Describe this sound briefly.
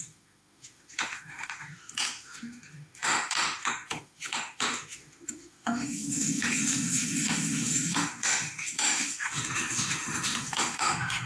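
Metal spoon beating raw eggs with chopped vegetables and spices in a cut-glass bowl, clicking and scraping against the glass in quick irregular strokes.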